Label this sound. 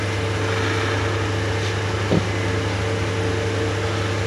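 tweezers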